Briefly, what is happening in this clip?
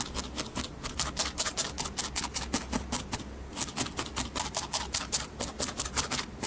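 Barbed felting needle stabbing repeatedly into a wool cat face on a burlap-covered pad, each stab a short scratchy click.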